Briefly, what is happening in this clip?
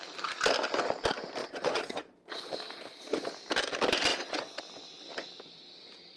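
Plastic Lego bricks clattering and knocking together as a Lego truck is crashed into a Lego building and pieces break off and fall, with handling noise close to the microphone. It comes in several bursts of rapid clicks and clatter.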